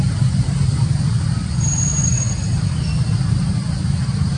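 A steady low rumble, with a brief thin high whistle about two seconds in and a couple of faint high chirps just after.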